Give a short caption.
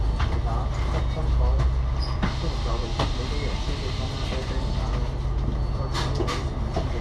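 Steady low drone of a Cummins L9 inline-six diesel bus engine idling, heard inside the cabin of an Alexander Dennis Enviro500 MMC double-decker waiting at a stop, with scattered clicks and rattles.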